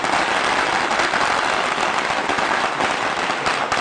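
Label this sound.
firecrackers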